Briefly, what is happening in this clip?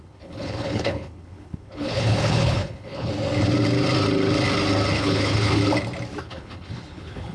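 Sewing machine stitching piping onto a blouse lining in short starts and stops.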